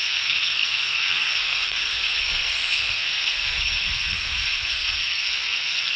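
Steady hiss from a nest-camera microphone, with soft low rumbling and rustling in the nest straw from about two to four and a half seconds in as a bald eagle shifts its body over its egg.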